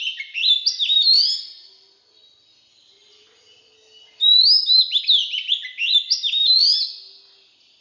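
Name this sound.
magpie-robin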